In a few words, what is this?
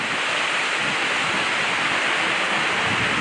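river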